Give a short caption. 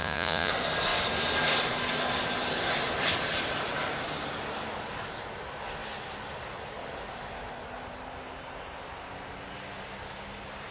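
Airbus A320's IAE V2500 turbofans at approach power as the airliner passes close on final approach. A loud jet roar carries a whine that slowly drops in pitch as it goes by.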